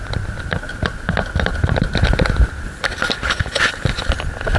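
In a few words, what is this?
bicycle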